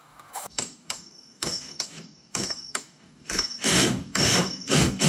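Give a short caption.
Hand tools clicking and clanking on metal while copper tubing is readied for flaring, ending in a run of about five loud, short scraping strokes.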